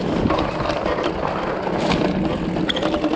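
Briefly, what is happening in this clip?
Specialized Turbo Levo electric mountain bike rolling down a rocky dirt singletrack: a continuous rattle of tyres over stones and soil with many small knocks from the bike's frame and chain.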